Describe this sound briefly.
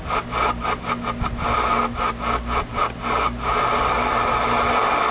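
Receiver static hissing from a Galaxy DX-979 CB radio's speaker as the channel selector is turned.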